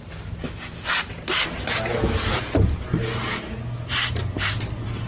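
A cloth rubbing and scrubbing on a carpet rug, wiping up a wet patch: several short, faint swishes, with a soft thump about halfway through.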